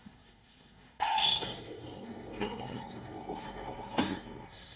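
A high, steady whistling tone over a hiss starts suddenly about a second in, holds for about four seconds, dips a little in pitch near the end and cuts off.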